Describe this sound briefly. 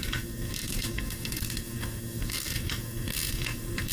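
Socket ratchet clicking as bolts are wound out.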